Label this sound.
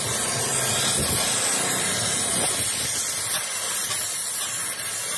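gas torch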